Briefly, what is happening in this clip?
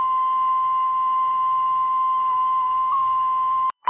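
Steady single-pitched test tone, the 1 kHz line-up tone that accompanies a TV station's colour-bar test card.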